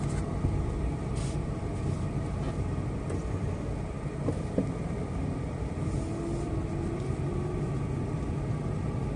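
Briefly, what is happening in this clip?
Car driving: a steady low rumble of engine and road noise, with faint engine tones slowly rising and falling.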